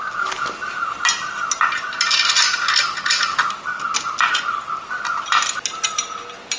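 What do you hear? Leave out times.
Metallic clinks and taps as a steel lower crash bar is handled and fitted against a motorcycle engine, with bolts and washers knocking on the metal.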